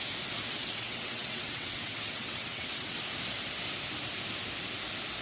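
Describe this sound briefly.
Several Märklin HO model trains running on metal track.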